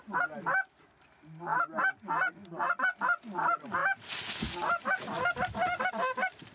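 Canada geese honking in a rapid series of short calls as the flock comes in to land, with a brief rush of noise about halfway through. A shotgun shot cracks near the end.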